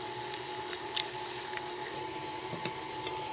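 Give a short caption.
KitchenAid stand mixer running with a steady hum, its paddle beating butter-and-sugar cookie dough in a glass bowl, with a few short sharp clicks and taps scattered through.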